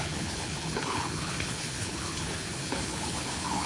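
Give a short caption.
Sea snail and vegetables sizzling in oil in a frying pan while a wooden spatula stirs and scrapes them, with a steady hiss and now and then a short knock of the spatula against the pan.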